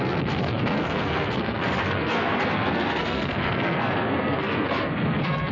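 Battle noise on an old, band-limited film soundtrack: explosions and gunfire blended into one dense, continuous din, with a single sharp crack about half a second in.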